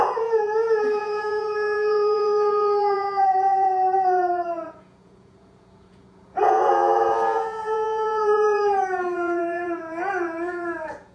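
Airedale terrier howling along with a civil-defence tornado siren: two long howls with a short pause between, each sliding down in pitch at the end, the second wavering near its close. A faint steady siren tone sounds underneath.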